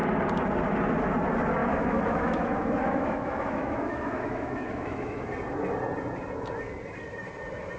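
A motorboat engine running steadily, slowly getting quieter.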